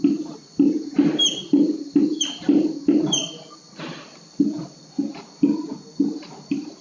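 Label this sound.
marker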